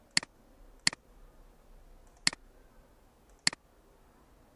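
Four sharp, single computer mouse clicks at uneven spacing over faint room tone.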